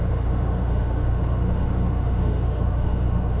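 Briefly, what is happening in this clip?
A steady low hum with a faint, thin high tone above it, and a few faint clicks.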